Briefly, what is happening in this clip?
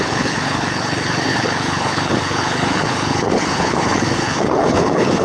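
Motorcycle engine running as the bike rides over a rough gravel road, with several sharp knocks from bumps jolting the chest-mounted camera.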